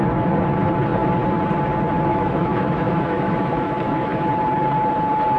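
Steady, dull noise from an explosive blast in an open-pit iron ore mine, lingering after the detonation. A single steady high tone comes in about half a second in and grows louder toward the end.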